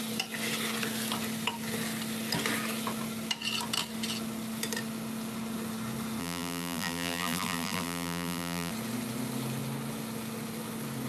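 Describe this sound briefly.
A steel ladle stirring and scraping a thick masala sizzling in an aluminium pressure-cooker pot, in several spells, with sharp clinks of the ladle against the pot. A steady hum runs underneath.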